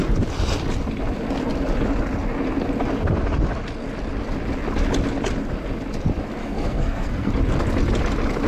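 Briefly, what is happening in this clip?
Mountain bike riding over a rough dirt trail: wind on the microphone and tyre rumble, with frequent knocks and rattles from the bike over bumps.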